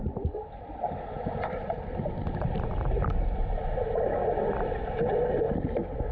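Muffled underwater sound of a kayak being rolled: water churning and bubbling, with scattered clicks and knocks.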